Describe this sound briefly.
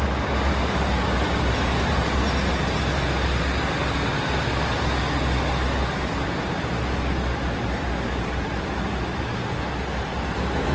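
State Railway of Thailand NKF-class diesel railcar set running into the station and past the platform, its diesel engines giving a steady low drone under wheel and rail noise. It grows louder as the train draws alongside.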